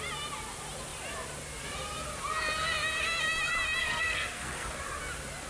Lorenzstraße, Karlsruhe, Deutschland - Kinderstimmen im künstlichen Nebel
Fog Sculpture #10731
Karlsruhe, Germany, 9 May 2019, 09:42